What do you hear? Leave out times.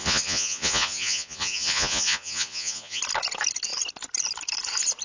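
Handling noise: irregular clicks, clinks and rustling as things are moved about in a closet.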